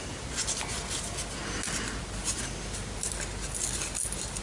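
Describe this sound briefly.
Scissors snipping, faint: a dozen or so sharp, irregularly spaced snips with a few softer swishes between them.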